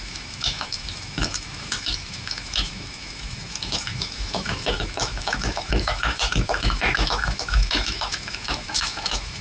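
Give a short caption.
Wooden spoon stirring thick churro dough in a stainless steel pot, with faint, irregular squelches and clicks of the spoon working the paste and knocking the pot. This is the flour being beaten into the hot butter-and-water base so it cooks without lumps.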